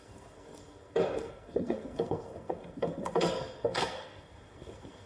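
Metal engine parts clinking and knocking as they are handled on a stripped-down AEC Routemaster bus engine: one sharp knock about a second in, then a string of clinks and clanks with a little ringing for about three seconds.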